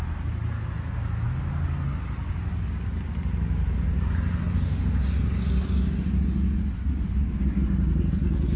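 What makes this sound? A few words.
engine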